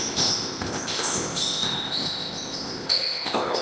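Basketball shoes squeaking again and again on a hardwood court floor, many short high squeaks, mixed with the thuds of a dribbled basketball and running feet; a sharper thud about three seconds in.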